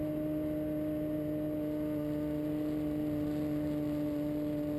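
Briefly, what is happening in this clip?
Glow engine of an Avistar .40 RC model airplane running hard at a steady pitch, heard close up from just behind the engine during takeoff and climb-out.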